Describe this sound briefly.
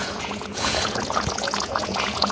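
Thick chicken curry gravy bubbling in a metal pan, a dense run of small pops and crackles, with a metal spatula stirring and now and then knocking or scraping the pan.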